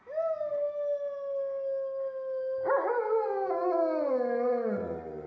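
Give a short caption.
Alaskan Malamute howling.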